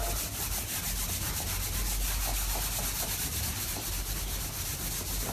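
A handheld whiteboard eraser rubbing across a whiteboard in soft, quick back-and-forth strokes, wiping off marker writing.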